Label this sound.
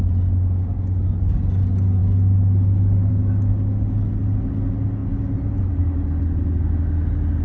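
van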